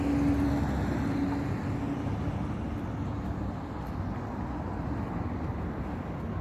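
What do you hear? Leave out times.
Road traffic.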